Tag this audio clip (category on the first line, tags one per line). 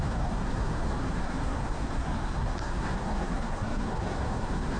Soundscapes > Nature
alice-holt-forest
artistic-intervention
Dendrophone
field-recording
modified-soundscape
natural-soundscape
nature
phenological-recording
raspberry-pi
sound-installation
weather-data